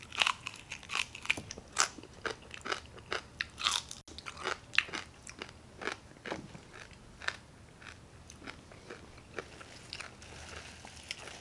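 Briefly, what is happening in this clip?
Close-miked crunching and chewing of crispy deep-fried chicharrones (pork rind with meat attached).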